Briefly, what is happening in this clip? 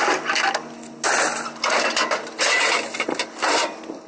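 Scrap metal clanking and clattering as junk (metal chairs, a wire basket, grill parts) is dragged off a trailer and thrown onto a scrap pile.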